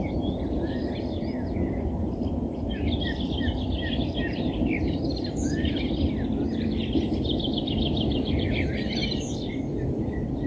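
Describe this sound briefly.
Several songbirds singing at once, a continuous chorus of chirps and quick repeated trills, over a steady low rumble of background noise.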